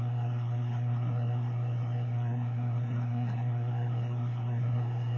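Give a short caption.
Steady low hum of a ventilation fan running, with faint crinkling from a small plastic sachet being twisted and pulled at in the hands.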